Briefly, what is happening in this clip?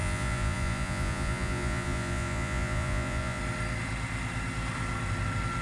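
Boom truck's engine running steadily with a fast, even low throb, driving the knuckle-boom crane's hydraulics as it lifts a load of timber joists; a steady whine rides over it.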